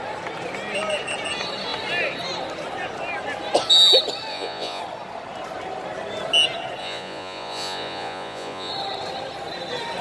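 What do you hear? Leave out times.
Wrestling-arena crowd noise: constant babble and shouting voices.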